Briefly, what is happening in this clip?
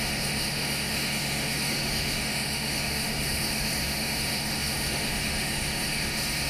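A 2012 LML Duramax 6.6-litre V8 turbodiesel idling steadily after a cold start, running through a 5-inch straight pipe with no muffler, out an 8-inch axle-dump tip.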